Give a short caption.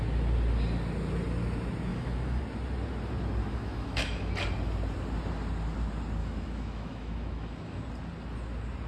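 Street traffic.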